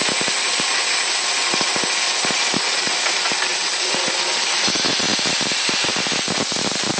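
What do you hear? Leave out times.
Star SR20 sliding-head CNC lathe running while it cuts a brass banjo fitting: a steady mechanical hiss with a faint high whine and many small clicks.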